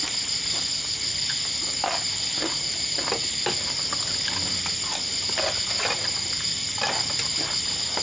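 Insect chorus, a steady high-pitched drone with no break. Scattered small clicks and knocks sound through it.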